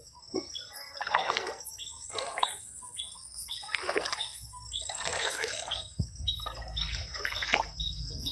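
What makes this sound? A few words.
water splashing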